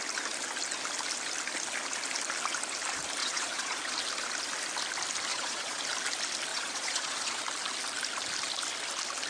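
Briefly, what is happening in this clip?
Stream of water flowing steadily: an even, continuous wash of running water with fine trickling splashes and little low rumble.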